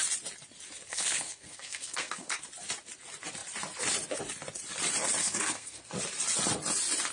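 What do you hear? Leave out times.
A game box's packaging being opened by hand: irregular crinkling, tearing and rustling of plastic wrap and cardboard in quick uneven bursts.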